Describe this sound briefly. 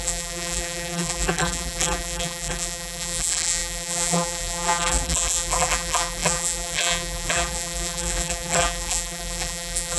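Irregular small clicks and taps of a screwdriver working tiny screws out of a Lenovo V570 laptop's plastic screen bezel, with the bezel and screws being handled.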